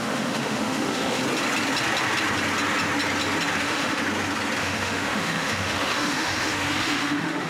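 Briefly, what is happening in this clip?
Miniature steam locomotive running along the track, heard from the car riding right behind it: a steady, dense noise of the engine and the wheels on the rails.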